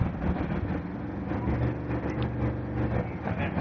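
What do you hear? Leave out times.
Harley-Davidson V-twin motorcycle engine running.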